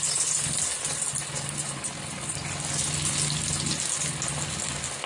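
Bread pakora batter deep-frying in hot oil in a kadai: a steady crackling sizzle of bubbling oil, with a low hum underneath.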